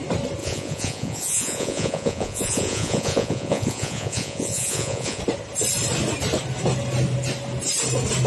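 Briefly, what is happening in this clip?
Passenger coaches of a departing KAI local train rolling past, their wheels clacking over rail joints, while a level-crossing warning bell rings in short repeated tones.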